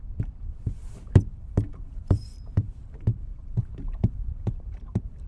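Feet stomping on a boat floor in a steady rhythm, about two dull thumps a second. The noise is made to draw white bass (sand bass) up under the boat.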